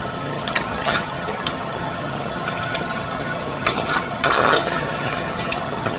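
A plastic serving spoon scraping and tapping in a skillet as fried rice is scooped out into a disposable bowl, in scattered light clicks. A louder scrape comes a little after four seconds in. A low steady hum runs underneath.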